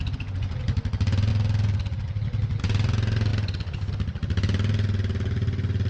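Four-wheeler (ATV) engine running steadily close by, with a rapid, even firing pulse; the level dips briefly a few times.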